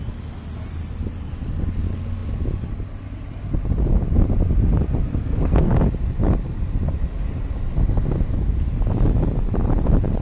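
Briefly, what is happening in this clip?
Motorcycle ride through city traffic: a steady low rumble of engine and road noise, with wind buffeting the microphone.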